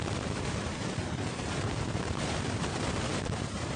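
Thin Bible pages being leafed through and handled: a dense papery crackle and rustle with many sharp clicks.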